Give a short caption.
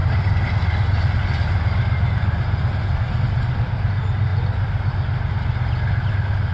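Departing diesel-hauled passenger train rolling away: a steady low rumble that slowly fades as the coaches recede.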